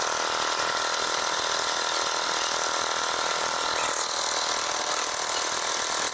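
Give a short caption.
Small diesel engine driving the water pump for jet-drilling the well, running steadily. It is heard thin and hissy, with little of its low end.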